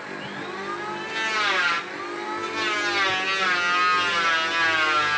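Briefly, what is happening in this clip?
Chisel mortising machine running as its hollow chisel and bit are pushed into a wooden beam over and over.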